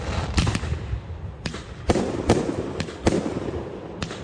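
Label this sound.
fireworks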